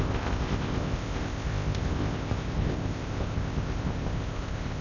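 Wind buffeting an outdoor camera microphone: a steady, gusting low rumble, with one faint click about two seconds in.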